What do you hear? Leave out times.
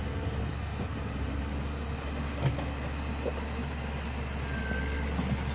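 Caterpillar 140M motor grader's diesel engine running under load while it grades a gravel road, with a few sharp knocks of stones.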